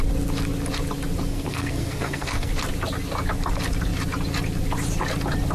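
Steady low electric hum of a Minn Kota bow-mounted trolling motor running, with irregular small clicks and ticks from a baitcasting reel and rod being handled.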